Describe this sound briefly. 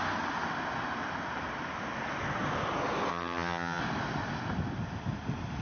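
A stream of cars passing close by one after another, classic Jensens among them, each swelling and fading with engine and tyre noise. The loudest pass.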